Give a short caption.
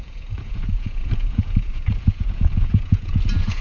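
Mountain bike jolting over rock slabs and roots: a rapid, uneven run of low knocks and rattles over a rumble of wind on the microphone.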